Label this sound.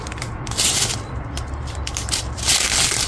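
plastic bag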